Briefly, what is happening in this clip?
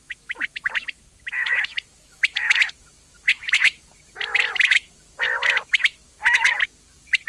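Quail calling over and over.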